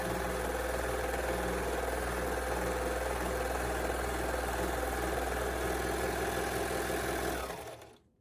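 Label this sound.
serger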